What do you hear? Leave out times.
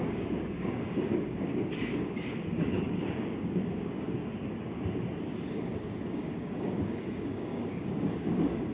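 Metro train running through a tunnel, heard from inside the passenger car: a steady rumble of wheels and running gear with occasional knocks over the rails.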